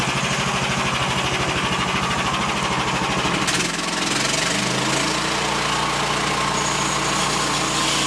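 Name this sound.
sawmill engine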